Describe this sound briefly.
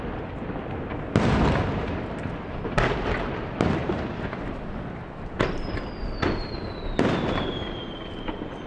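Aerial fireworks shells bursting one after another in booms.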